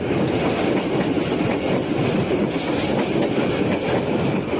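Economy passenger coaches rolling past close by, a steady loud rumble and clatter of steel wheels on the rails.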